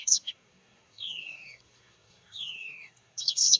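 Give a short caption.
Yellow-fronted canary (Mozambique canary) singing in lively repeated phrases: quick high trills alternate with clear whistles that slide down in pitch, each phrase broken by a short pause.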